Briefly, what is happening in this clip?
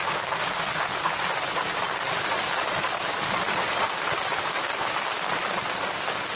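Steady rain falling.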